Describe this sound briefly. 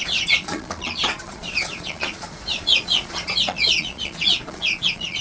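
Four-week-old Cuckoo Marans chicks cheeping without a break in quick, short high notes, with the mother hen's lower clucks now and then.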